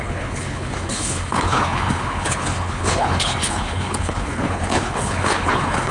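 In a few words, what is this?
tennis ball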